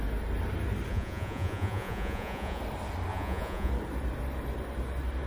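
Road traffic on a multi-lane city street: a steady low rumble of passing cars.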